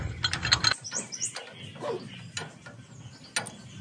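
Metal tools and parts clinking at a tractor trolley's axle and leaf spring mount: a quick run of sharp clicks and knocks in the first second, then a few single clicks. A couple of short high bird chirps come about a second in.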